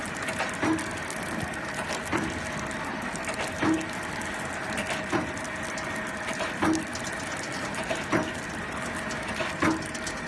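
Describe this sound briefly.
Automatic slime extruding and cutting machine running.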